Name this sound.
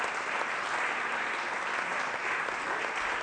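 applause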